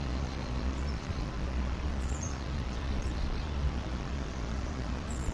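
Steady low outdoor background rumble, with a bird calling twice, short high falling chirps about three seconds apart.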